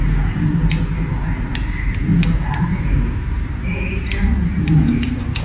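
Barber's scissors snipping beard and moustache hair: a string of short sharp clicks, coming quicker in a run of snips between about three and a half and five seconds in.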